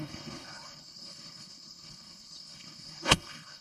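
Sharp crack of a golf club striking the ball about three seconds in, over a steady high-pitched drone of insects.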